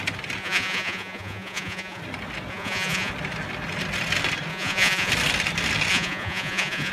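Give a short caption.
Typhoon-strength wind gusting with rain, a continuous rushing noise that swells and eases.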